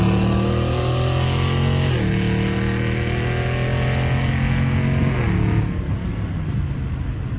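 Dodge Challenger engine accelerating hard through the gears, heard from inside the cabin. Its pitch climbs, drops at an upshift a little over one and a half seconds in, climbs again and drops at a second upshift about five seconds in, then settles lower and quieter.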